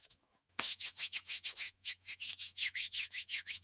Sound effects > Human sounds and actions
Rubbing my hands together
rub, laptop-recording, rubbing